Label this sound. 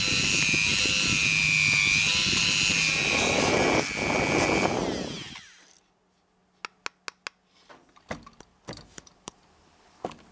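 rotary tool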